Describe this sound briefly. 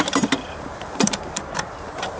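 A metal ammo can being handled and opened: scattered clicks and knocks of metal.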